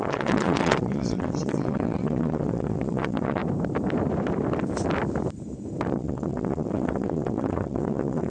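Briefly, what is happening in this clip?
Wind buffeting the microphone.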